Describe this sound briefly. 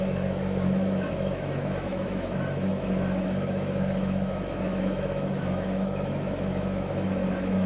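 Kubota BX compact tractor's three-cylinder diesel engine running at a steady speed as the tractor drives along, a constant, even drone.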